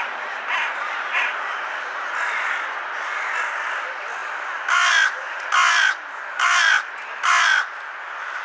Stadtbahnbogen, Berlin, Germany - CROWS VS LOCKDOWN FIELD RECORDING BIRDSONG BERLIN MITTE 2020 12 26 LOCKDOWN
K!ll OH
SONY PCM 100